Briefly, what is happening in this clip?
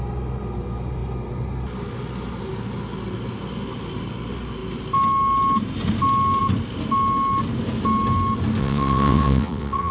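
Bobcat skid-steer loader's engine running steadily while its back-up alarm beeps as it reverses.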